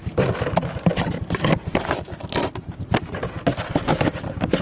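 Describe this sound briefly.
Hands handling plastic jars and their lids: irregular clicks, taps, scrapes and crinkling of plastic.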